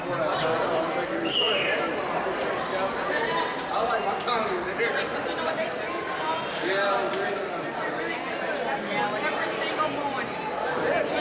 Polling Place People, Houston, Texas - polling place 2012, Holy Name Catholic Church, 1912 Marion St., 77009
*Binaural* 300 or so people crammed into a basketball gymnasium on the last day to vote early.
Church Audio CA14>Tascam DR100 MK2
TX, USA, 2 November 2012, 17:45